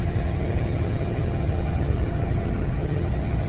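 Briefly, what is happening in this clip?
Caterpillar M313D wheeled excavator's diesel engine running while its hydraulics work the boom, arm and swing.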